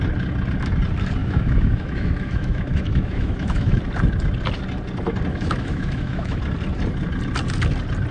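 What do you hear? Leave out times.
Steady wind rumble on the microphone with water washing around an outrigger fishing boat at sea, broken by scattered small clicks and knocks.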